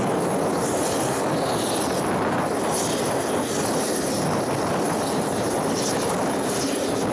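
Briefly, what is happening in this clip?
Steam-hauled passenger train running at speed, heard from an open carriage window: a steady rush of wind and wheel-and-rail noise.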